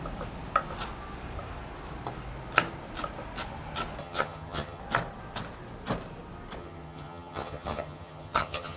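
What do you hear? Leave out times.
Kitchen knives chopping fresh parsley and vegetables on cutting boards: irregular sharp taps of the blades striking the boards, over a low steady background hum.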